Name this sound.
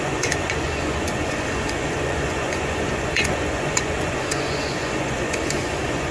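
lock pick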